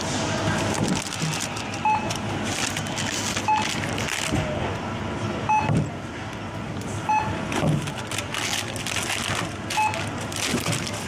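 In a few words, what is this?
barcode scanner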